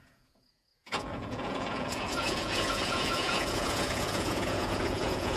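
Jessop road roller's engine being started with the key: it fires about a second in and runs on steadily.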